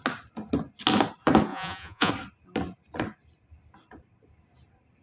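Hard plastic parts of a folding study table knocking and clacking together as they are handled and fitted: a run of about ten clacks over the first three seconds, then a few faint ticks.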